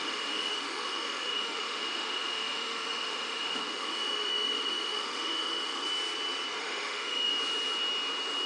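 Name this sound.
carpet cleaner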